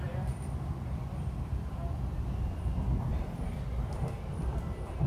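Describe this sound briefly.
Steady low rumble of an MTR East Rail Line R-Train, a Hyundai Rotem electric multiple unit, running on the line, heard from inside the passenger car.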